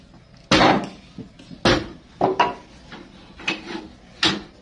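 A series of sharp knocks, about six at irregular intervals, each dying away quickly.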